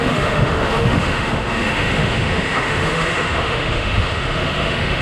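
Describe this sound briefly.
Wind rushing over an action camera's microphone while riding, with a faint steady high whine over it.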